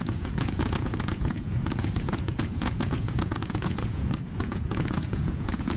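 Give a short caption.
Aerial fireworks display: many shells bursting in quick succession, a dense run of sharp cracks and bangs over a continuous low rumble.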